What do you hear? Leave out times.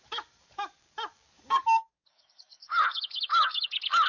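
Birds calling loudly.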